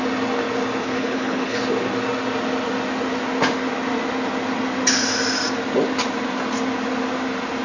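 MIG welder in use, tacking a steel gear to a shaft: a steady electrical hum, a few sharp clicks, and a half-second burst of hissing about five seconds in as a brief weld is struck.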